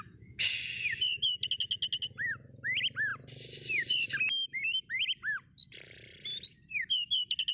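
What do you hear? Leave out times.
Oriental magpie-robin (white-breasted kacer) singing loudly in fast, varied phrases of rising and falling whistles, rapid trills and harsh notes, with short pauses between them, over a low steady rumble.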